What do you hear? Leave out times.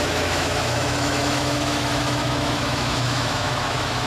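ThyssenKrupp glass elevator running: a steady mechanical hum with a few held tones.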